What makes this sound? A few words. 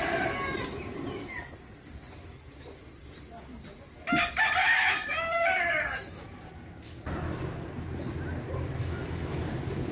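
rooster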